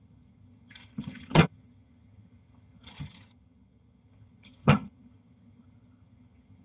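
Plastic food tubs being handled and swapped: a brief rustle, then a sharp plastic knock about a second in, a soft rustle near the middle, and a second sharp knock about four and a half seconds in.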